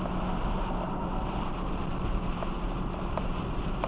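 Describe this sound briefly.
Steady loud noise of heavy rain on a car and its tyres on the wet road, heard from inside the moving car's cabin, with a steady low hum underneath.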